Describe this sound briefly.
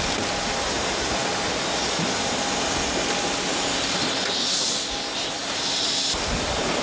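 Jet aircraft turbine noise.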